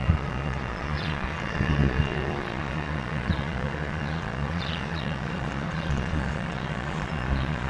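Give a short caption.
Distant FedEx Airbus A300-600 twin-jet on final approach: a steady low rumble of its engines.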